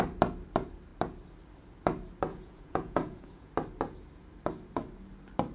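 A stylus tapping and scraping on an interactive display screen during handwriting: a run of short, irregular clicks.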